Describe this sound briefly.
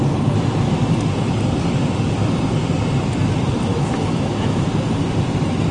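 Steady cabin roar of a Boeing 777-300ER on approach, heard inside the cabin by the wing: its GE90-115B engines and the airflow make a low, even rumble with a faint steady hum in it.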